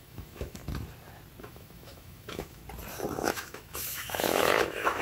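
Soft rustling and handling noises from a hardcover picture book being moved and turned in the hands, a few faint clicks at first, growing louder over the last two seconds.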